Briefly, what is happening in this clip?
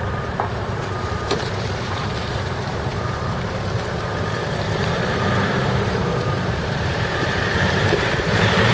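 Wheel loader's diesel engine running.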